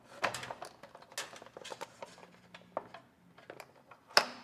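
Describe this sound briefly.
Screwdriver work on the clear plastic housing of a wind-up radio: irregular small clicks and taps of the tool, plastic parts and screws against a steel bench.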